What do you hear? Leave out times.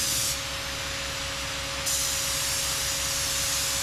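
Compressed-air paint spray gun hissing in short on-off bursts as the trigger is pulled and released.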